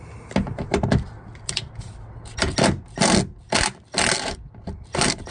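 Cordless impact driver with a 10 mm socket running in about ten short trigger bursts as it loosens the bolt that holds a door jamb switch.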